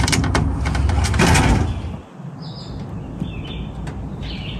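A low rumble with a few rustles and knocks for about two seconds, then it drops away to quiet, with small birds giving several short, scattered chirps.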